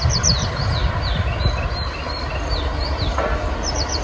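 Birds chirping in quick runs of short, high, falling notes near the start and again near the end, with single chirps between. Under them runs a steady, uneven low rumble.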